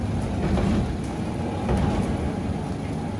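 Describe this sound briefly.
A large wood-and-metal sliding gate being opened.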